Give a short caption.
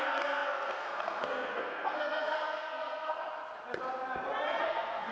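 Badminton rally: a few sharp clicks of rackets striking the shuttlecock, over steady chatter and calls from people's voices in the hall.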